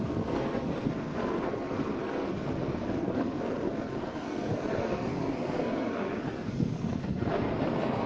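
Wind rushing over the microphone together with the steady scraping rumble of sliding downhill on groomed snow.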